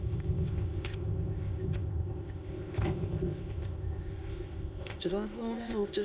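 Steady low rumble of a car's engine and tyres heard from inside the cabin while driving, with a couple of light clicks.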